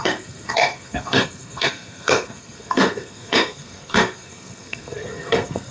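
Open-mouthed chewing of apple snail meat: wet lip smacks, about two a second, that stop a little past the middle, followed by a few fainter mouth sounds.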